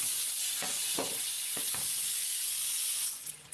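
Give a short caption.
Kitchen tap running in a steady rush onto carrots, beets and apples in a plastic colander in a stainless steel sink, with a few knocks as the vegetables are handled.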